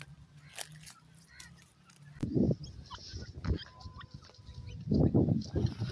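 Gusts of wind buffeting the microphone, starting about two and a half seconds in and strongest near the end, over a faint low hum. Faint high chirps can also be heard.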